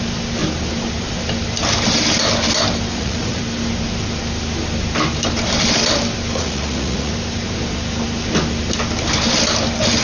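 Industrial sewing machine stitching a suit sleeve into the armhole in three short runs of about a second each, over a steady low hum.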